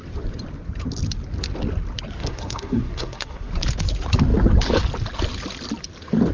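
Wind buffeting the microphone on a small open boat, with scattered sharp clicks and knocks as a small fish is unhooked with metal fishing pliers and tossed back, landing with a small splash about five and a half seconds in.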